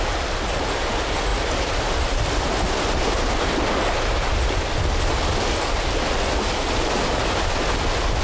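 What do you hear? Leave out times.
Small waves washing onto a sandy beach.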